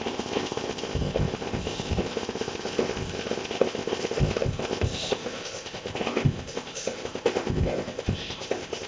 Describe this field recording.
Street artist drummers in Central Park near the bandstand. Recorded with a Sound devices Mix Pre 3 and 2 Beyer lavaliers.